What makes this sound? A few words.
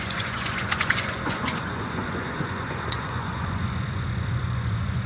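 fish splash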